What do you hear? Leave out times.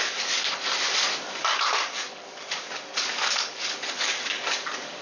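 Corn husks rustling and tearing as they are pulled back from an ear of corn and the silk stripped off, in a run of irregular crackly strokes, a few louder tearing pulls among them.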